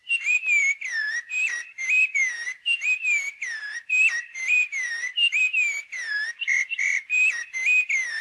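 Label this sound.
whistling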